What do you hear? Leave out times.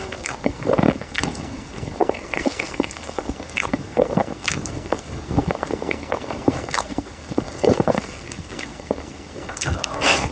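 Close-miked chewing and mouth sounds of someone eating soft tiramisu crepe cake, with irregular sharp clicks and smacks throughout.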